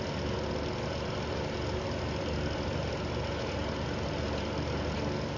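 Steady hum and hiss with no knocks or changes, as a small induction heater board runs with a thick piece of iron in its work coil.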